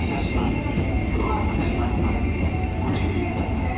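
JR West 201 series electric train standing at the platform, running with a steady low hum and a few thin, steady high tones over it.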